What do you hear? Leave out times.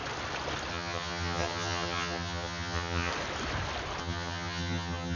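Small choppy waves lapping and splashing against the rocky lakeshore, a steady wash of water noise.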